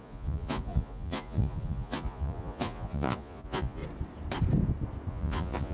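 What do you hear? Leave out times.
Hammer tapping a steel centre punch on galvanized sheet steel laid over an anvil, about ten sharp metallic clinks at an uneven pace, marking rivet hole positions in the sheet.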